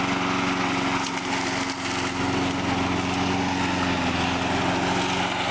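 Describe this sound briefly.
Small single-cylinder lawnmower engine running steadily on straight ethanol, holding an even pitch.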